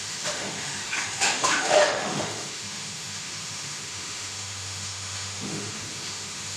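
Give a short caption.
Food sizzling in a steel wok on a gas stove, a steady frying hiss.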